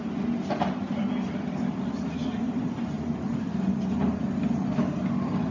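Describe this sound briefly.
Steel wheels of a new Alan Keef-built narrow-gauge flat wagon rumbling along the workshop rails as it is pushed by hand, growing louder as it comes closer.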